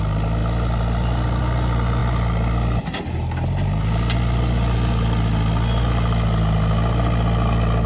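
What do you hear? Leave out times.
JCB 3DX backhoe loader's diesel engine working at high revs as the machine drives and scrapes with its front bucket.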